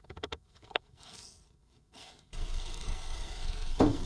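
A few faint small clicks, then steady low workshop background noise that starts abruptly, with one light knock about four seconds in as a hand handles a magnetic-base dial indicator on the steel linear rail.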